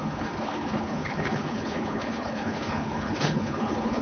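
Steady background hum and noise, with a few faint rustles and ticks of paper as a booklet's pages are handled.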